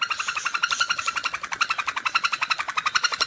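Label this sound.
parrot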